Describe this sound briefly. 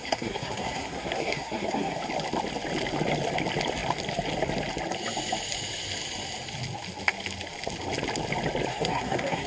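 Scuba breathing through a regulator underwater.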